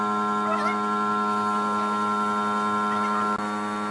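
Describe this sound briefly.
Compressed-air spray gun spraying finish, a faint hiss over a steady droning hum from the shop's air equipment.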